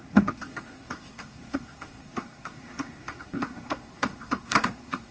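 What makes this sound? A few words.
mantel clock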